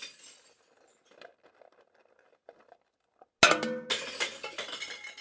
parking place at super market.
stafsäter recordings.
recorded july, 2008.